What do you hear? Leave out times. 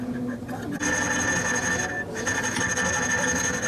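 Scratching and rubbing from hand work on a workpiece, with a few sharp clicks.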